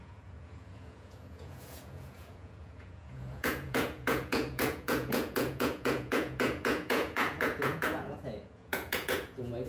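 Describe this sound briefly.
Hand tool working a bolt on an aluminium CNC carriage.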